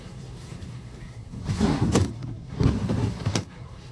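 Items rummaged and scraped about in a plastic store bin, in two short noisy bursts about a second apart, over a low steady rumble.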